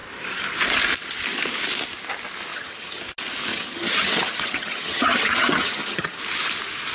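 Dry grass and stalks rustling and crackling irregularly as someone moves through them and parts them by hand.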